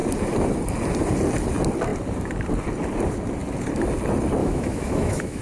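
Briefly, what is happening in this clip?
Hardtail mountain bike rolling fast down a loose, dusty dirt trail: a steady crunch of tyres on dirt and grit, with wind noise on the microphone. Occasional sharp clicks and rattles come from the bike over bumps.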